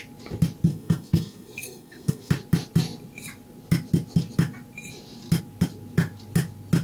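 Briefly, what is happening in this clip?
Palm tapping the bottom of a large glass jar packed with shredded tobacco, a string of sharp knocks in quick runs of four to seven with short pauses between. The tapping settles and compacts the tobacco in the jar.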